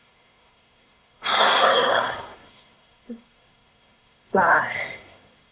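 A woman's faint breathing while she holds a deep lunge: one long breath out about one and a half seconds in and a shorter breath near the end, with near silence between.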